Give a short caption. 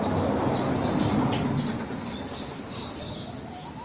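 Domestic pigeons moving in a wire-mesh loft.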